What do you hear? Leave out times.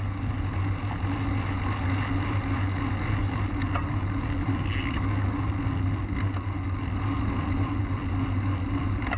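Steady wind rush buffeting a bike-mounted camera's microphone as the bicycle rides at race speed, with a low rumble.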